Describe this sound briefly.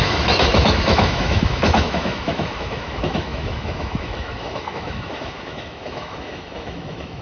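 Rapid Marine Liner electric multiple-unit train passing close by, its wheels clattering over the rail joints.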